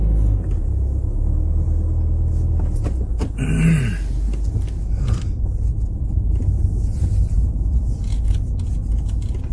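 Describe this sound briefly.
Low steady rumble of engine and tyre noise heard inside a car moving slowly.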